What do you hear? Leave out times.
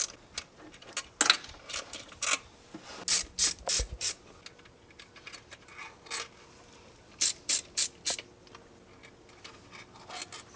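Socket ratchet clicking in short quick runs as the throttle body bolts are backed out, with scattered knocks and rubbing of the metal parts and tools being handled.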